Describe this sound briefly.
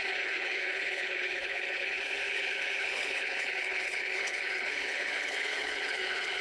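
Scale-model Cat 966 wheel loader running: a steady whine and rattle from its small motors and gearing, with the pitch wavering as it drives and works the bucket.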